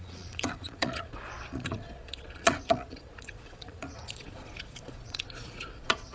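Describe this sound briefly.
Close-up chewing and mouth sounds of a person eating raw shrimp in chili sauce, with many scattered sharp clicks and taps.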